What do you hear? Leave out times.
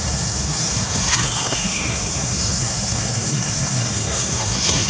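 Steady high-pitched insect drone with a low rumble underneath, and a couple of thin whistle-like calls.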